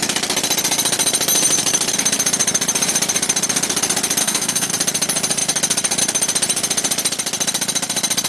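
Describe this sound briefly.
Jackhammer hammering continuously into concrete, loud and unbroken.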